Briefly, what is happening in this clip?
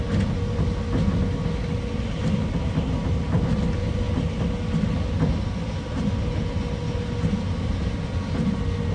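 Osaka Monorail 2000 series straddle-type monorail train running on rubber tyres along its concrete guideway, with a steady low rumble.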